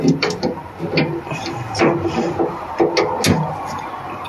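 Scattered clicks and light metallic knocks of hands and a small wrench working at an inline fuel pump's mounting clamp. Two sharper clicks come about two seconds in and again a second and a half later.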